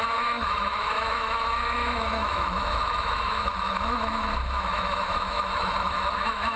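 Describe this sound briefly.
Onboard sound of a KZ2 shifter kart's 125cc two-stroke engine at racing speed, its pitch climbing and dropping again and again as it accelerates out of and brakes into corners.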